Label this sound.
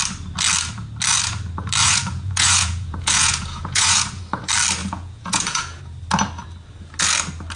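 ratchet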